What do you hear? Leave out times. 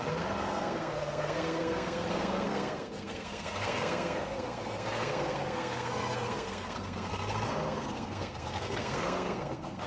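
Unlimited-class rock racing car's engine revving up and down in repeated bursts as it climbs over boulders.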